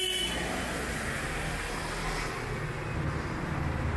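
Steady low rumble of vehicle traffic, swelling slightly near the end, after a brief high-pitched squeal right at the start.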